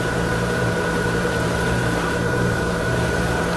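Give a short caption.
Motor catamaran's engines running steadily under way: an even hum with a higher whine over the rush of the boat's wake water.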